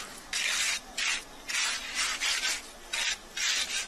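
Steel hand trowel scraping and pushing stiff, fairly dry fresh concrete, in a series of short rasping strokes about every half second.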